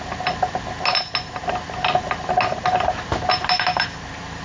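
Small steel gear and shaft from a Clausing lathe apron clinking and clicking against each other as they are fitted together by hand: a run of light metallic clicks with a short ring, stopping about four seconds in.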